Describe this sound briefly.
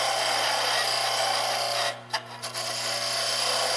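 Wood lathe running with a steady motor hum while a turning chisel cuts the spinning wooden knob blank.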